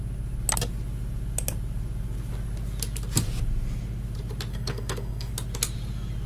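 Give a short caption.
Keystrokes on a computer keyboard, scattered and irregular, over a low steady hum, as a command and a password are typed.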